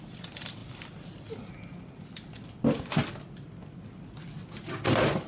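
Gift packages and a cardboard box being handled: faint rustling, a sharp knock about two and a half seconds in followed quickly by a smaller one, then a louder rustle and bump near the end.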